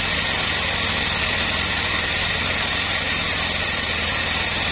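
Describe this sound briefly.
Homemade bandsaw mill running steadily, its blade ripping a long wooden plank lengthwise as it is fed through, with a continuous machine drone.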